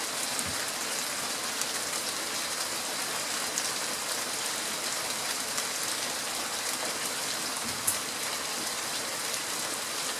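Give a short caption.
Steady rain falling.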